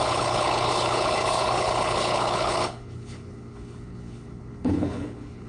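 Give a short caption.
Turmix Nespresso capsule machine's vibration pump buzzing steadily as it pushes descaling solution through the machine.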